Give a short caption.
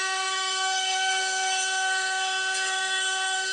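Pin router spindle running at high speed, a steady high whine made of several tones, as its custom bit cuts into a Honduras mahogany guitar neck.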